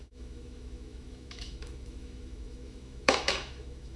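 A few faint clicks and then two sharp knocks in quick succession, about three seconds in, as hands handle parts on a small portable generator, over a steady low hum.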